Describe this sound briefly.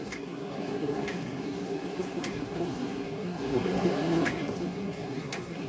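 Eggs frying in oil in a hawker's large wok.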